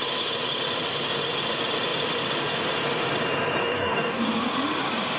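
Metal lathe running, a carbide tool cutting a spinning flywheel: a steady machining noise with a constant high whine.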